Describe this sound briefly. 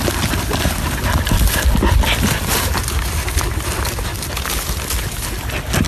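Dogs digging at a mouse burrow in dry, hard clay soil: paws scraping and clods of earth knocking and crumbling in irregular clicks.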